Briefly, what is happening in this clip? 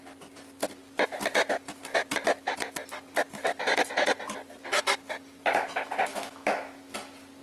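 Large kitchen knife coarsely chopping garlic on a cutting board.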